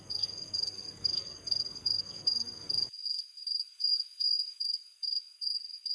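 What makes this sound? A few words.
cricket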